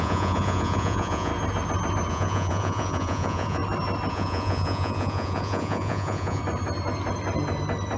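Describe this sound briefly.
Front-loading washing machine running with water and suds in the drum: a steady motor whine with a low hum.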